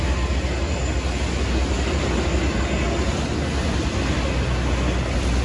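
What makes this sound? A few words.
freight train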